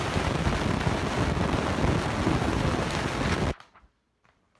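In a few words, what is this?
noise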